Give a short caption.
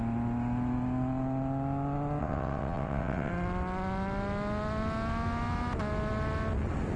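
Motorcycle engine with wind rushing past a helmet camera.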